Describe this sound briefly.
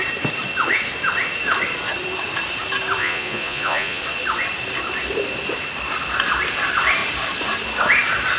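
Corn kernels stir-fried with wooden chopsticks in a metal pan over a wood fire.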